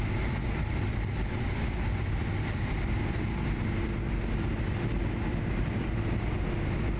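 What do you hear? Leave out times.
A boat's engines running steadily with a constant low rumble, mixed with the rush of churned water along the hull.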